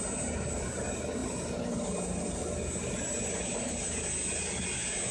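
100L vacuum emulsifying mixer running while it mixes sesame sauce: a steady motor hum with a thin high-pitched whine over it.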